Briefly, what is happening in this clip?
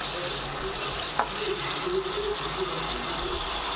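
Tomato masala gravy sizzling and simmering in a non-stick pan as it is stirred with a spatula, with a couple of light clicks of the spatula against the pan.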